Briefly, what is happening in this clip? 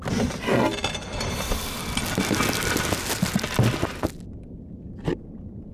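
Rustling with quick light knocks and clicks as vegetables and mushrooms are laid one after another onto a bamboo serving tray.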